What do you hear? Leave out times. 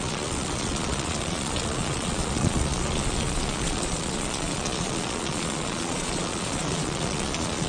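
Heavy rain falling steadily on a tin roof.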